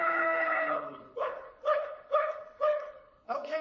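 A man's voice through a handheld megaphone, vocalizing without words: a long held note that slides down in pitch, then a run of short pitched yelps, about two a second.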